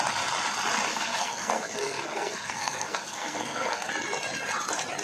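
Carrot halwa, grated carrot cooked in milk with sugar, simmering in a pan: a faint, steady hiss of small bubbles as the mixture, thinned by the sugar, cooks down.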